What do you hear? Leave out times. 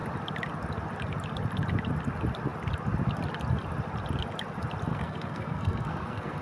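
Shallow seawater washing and trickling over rocks in a tide pool, with small gurgles and splashes, and wind rumbling on the microphone.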